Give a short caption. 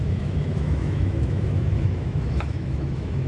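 Steady low rumble of street traffic.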